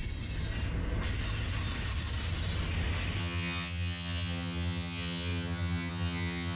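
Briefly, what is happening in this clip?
Double-stack intermodal container cars rolling past on the rails: a steady low rumble of wheels and cars, with a high hissing squeal of steel wheels on the rail.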